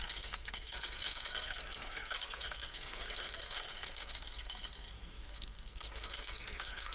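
Spinning reel being cranked to wind in a feeder line: a dense, rapid mechanical rattling whirr that stops for about a second midway and then starts again.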